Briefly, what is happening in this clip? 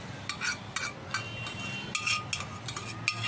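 Metal spoon scraping and tapping against the inside of an aluminium pot, a quick irregular run of scrapes and clinks with a brief metallic ring, as food is scraped out of the pot.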